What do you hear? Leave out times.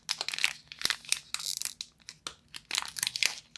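Hands crinkling and squeezing the plastic wrappers of packaged chocolate bars: a dense, irregular run of crackles with no let-up.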